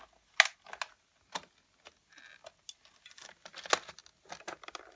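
Scissors cutting through a clear plastic clamshell toy package: a string of irregular sharp snips and plastic crackles, roughly one every half-second.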